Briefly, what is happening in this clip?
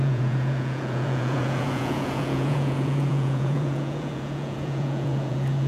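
Road traffic going by in waves.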